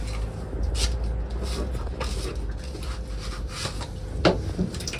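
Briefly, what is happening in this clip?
Dishes being washed by hand at a stainless steel sink: scattered light knocks and clinks of crockery, rubbing and dripping water.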